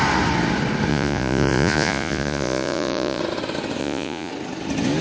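Dirt bike engines revving and idling on and off, rising and falling in pitch, with a short sharp knock about two seconds in.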